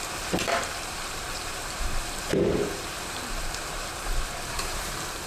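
Lemongrass, onion and tom yum paste sizzling steadily as they sauté in butter and oil in a pot. The pot is stirred, with a few sharp knocks: about half a second in, a loudest one near the middle, and another near the end.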